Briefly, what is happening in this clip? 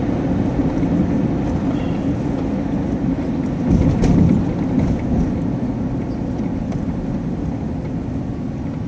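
Steady low road and engine rumble heard from inside a moving car's cabin.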